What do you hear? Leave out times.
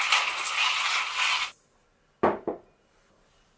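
Kitchen handling sounds while making coffee: a string of separate knocks and clinks.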